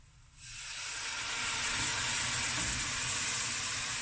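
Water poured into a hot pot of oil-fried onion and masala paste, starting a sudden loud sizzle and hiss of steam about half a second in that holds steady.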